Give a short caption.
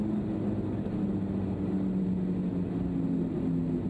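Cabin noise inside a Boeing 737-300 during its landing rollout: a steady rumble with the low hum of its CFM56-3 jet engines, whose pitch wanders as the aircraft slows on the runway.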